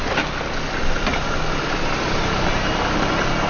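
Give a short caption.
Jeep engine running steadily on an off-road trail, with a few sharp knocks.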